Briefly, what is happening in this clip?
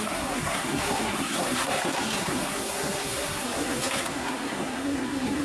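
Heavy diesel machinery running steadily, a hydraulic excavator working, with a steady hum and a couple of short clicks over a dense rumble.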